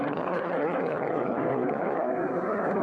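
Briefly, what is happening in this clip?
Jet engines of a four-ship formation of twin-engine fighter jets passing overhead.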